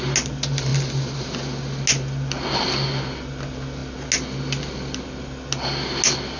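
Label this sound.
wire cutters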